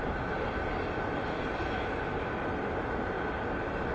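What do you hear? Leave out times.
Steady mechanical rumble and rattle of a bucket-wheel reclaimer and its conveyor working an iron ore stockpile.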